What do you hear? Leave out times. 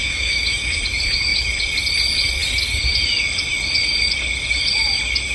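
Steady high-pitched insect chorus: several droning tones held without a break, with short chirps repeating at an even pace.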